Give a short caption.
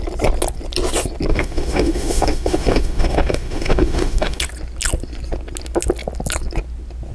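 A person biting into and chewing Little Caesars pizza: a steady run of crunching bites and chewing.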